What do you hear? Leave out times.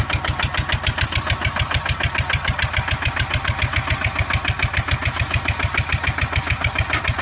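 Walking tractor's single-cylinder diesel engine running steadily under load while pulling a plough through rice-field mud, with a rapid, even exhaust beat.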